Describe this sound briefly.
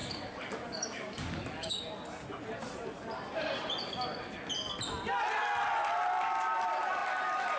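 Basketball game in a gym: the ball bouncing on the hardwood court again and again.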